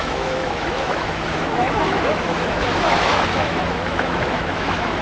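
Beach bathing ambience: shallow sea water sloshing around people wading, with distant voices and children's calls of other bathers and a steady low hum underneath.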